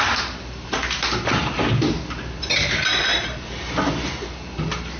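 Kitchen clatter: a metal baking pan set down on the countertop with a sharp clank, then a run of lighter knocks and clinks of dishes and cutlery, with one ringing clink about three seconds in.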